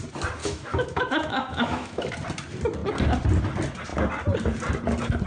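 A dog whimpering and whining, with low voices and a few thumps about three seconds in.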